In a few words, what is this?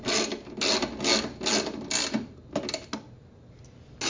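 ratchet wrench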